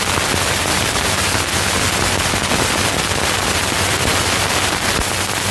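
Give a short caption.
Surface noise of an old film soundtrack: a steady hiss over a low hum.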